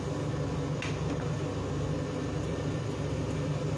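Kitchen range hood fan running with a steady hum, with one sharp knock about a second in.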